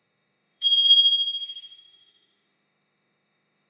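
A single high, bell-like ding from a Home Assistant Voice Preview Edition speaker, about a second in, ringing out and fading over about a second and a half. It is the pre-announcement chime the voice assistant plays before it speaks an announcement.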